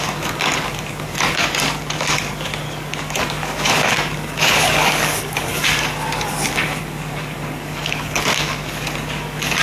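Plastic strapping strips rustling and crinkling in irregular short bursts as they are pulled and threaded by hand through a woven strap basket, over a faint steady low hum.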